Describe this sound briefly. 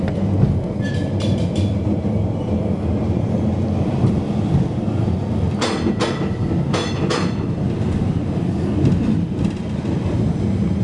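Vintage electric tram running along street track, heard from the upper deck: a steady rumble of wheels on rails over a low hum.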